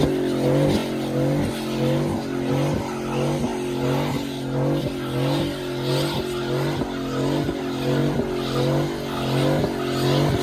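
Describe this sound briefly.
Pickup truck doing a burnout.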